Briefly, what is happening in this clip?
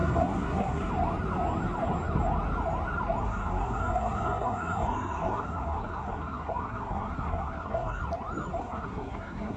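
Fire engine siren in a fast yelp.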